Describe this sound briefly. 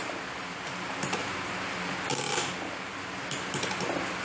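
Parking brake lever of an International Harvester 484 tractor being worked by hand, its ratchet and pawl clicking in three quick bursts of metal clicks, with a few lighter clicks between; the lever has just been reassembled with a new spring.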